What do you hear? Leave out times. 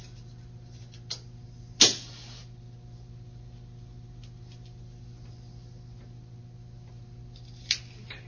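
Steady low hum of a small room.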